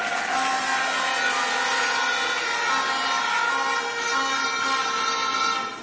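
Horns blown together by the audience: a dense chord of many held tones that builds up just before and stops near the end.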